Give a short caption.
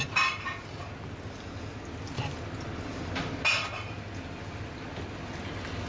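Kitchen clatter: metal utensils and dishes clinking.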